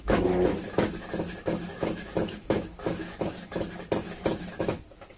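A ladle stirring a steaming pot on a metal stove, knocking and scraping irregularly against the pot's sides a few times a second.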